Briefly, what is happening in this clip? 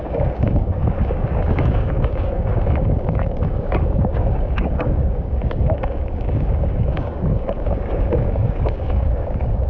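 Wind rushing over a GoPro Hero9's microphone while a mountain bike rattles down a dry, rough trail.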